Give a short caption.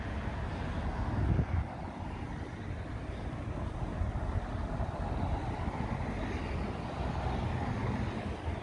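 Road traffic on a town street: cars passing by with a steady rumble of engines and tyres.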